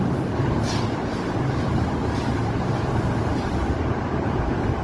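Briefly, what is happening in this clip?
A whiteboard duster wiping across the board, heard as a few faint swishes over a steady low hum of the room.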